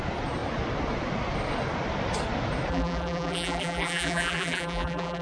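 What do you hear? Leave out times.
Steady rushing of a flowing river.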